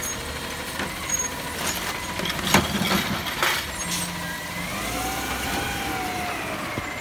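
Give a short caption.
Automated side-loader garbage truck emptying a curbside cart: engine running as the hydraulic arm lifts and tips the cart.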